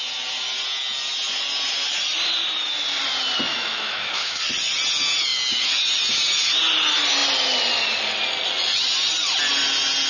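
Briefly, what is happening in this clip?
Power tool running, its pitch dipping and rising as it works.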